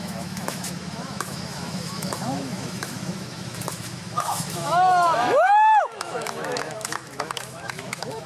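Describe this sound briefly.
Pickleball rally: a quick series of sharp pops as paddles strike the plastic ball and the ball bounces on the hard court.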